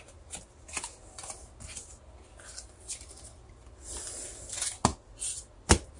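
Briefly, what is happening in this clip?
Pokémon trading cards handled and flipped through one after another: quiet, irregular flicks and slides of card against card.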